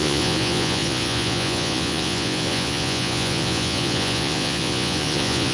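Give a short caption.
Motorcycle engine running while riding along a road, with heavy wind rush on the microphone.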